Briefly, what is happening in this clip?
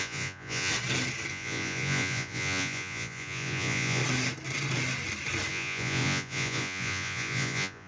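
Turning chisel cutting a spinning wooden blank on a lathe: a continuous scraping hiss as shavings peel off, over a low steady hum from the lathe.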